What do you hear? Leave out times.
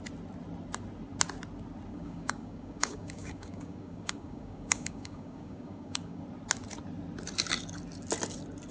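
Sharp, irregular clicks of the buttons on a four-button 433 MHz copy remote key fob being pressed repeatedly, over a steady low hum.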